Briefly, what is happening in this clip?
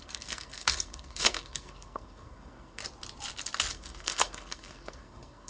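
2023 Upper Deck Goodwin Champions trading card packs being torn open by hand: faint wrapper tearing and crinkling in short, scattered bursts, with the odd sharp snap of cards being handled.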